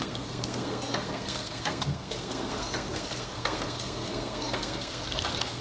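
Horizontal flow-wrapping machine running as it wraps wet-tissue packs in outer film bags: a steady low motor hum with frequent sharp clicks and clatter from the mechanism.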